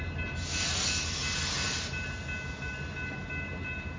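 Freight boxcars of a passing train rolling through a grade crossing: a steady low rumble of wheels on the rails, with steady high-pitched ringing tones over it. A brief hissing rush comes about half a second in.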